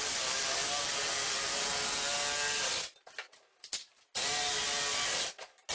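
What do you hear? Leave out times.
Electric sheet-metal shears cutting steel sheet.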